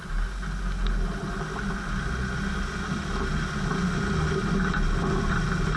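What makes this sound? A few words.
car engine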